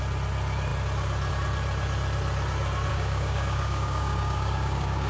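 Kubota DC60 combine harvester's diesel engine running steadily, a continuous deep drone.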